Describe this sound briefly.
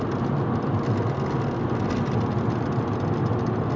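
Steady road and engine noise inside a moving car's cabin, with tyres running on wet asphalt.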